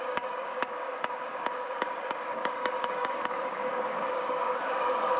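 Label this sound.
forging hammer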